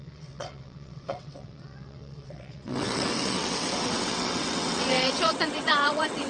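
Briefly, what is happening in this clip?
A few clicks as the jar is seated and the controls pressed.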